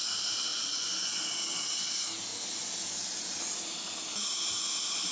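Dental suction tip hissing steadily as it draws air and fluid at the surgical site. It goes quieter about two seconds in and returns about two seconds later, and a faint steady high tone comes in near the end.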